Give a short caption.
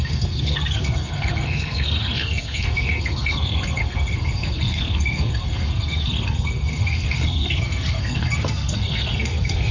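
Birds calling over and over in short falling notes, over a steady high-pitched insect trill that pulses now and then, with a low steady rumble underneath.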